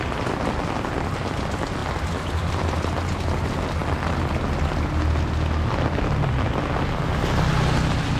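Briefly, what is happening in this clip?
Steady rain falling, a dense even hiss with a low rumble underneath.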